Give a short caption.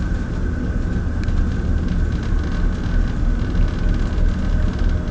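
Steady low rumble of the Sunflower Sapporo ferry's engines, heard inside a passenger cabin while the ship is under way.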